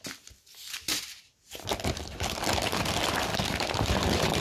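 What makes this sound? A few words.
packaging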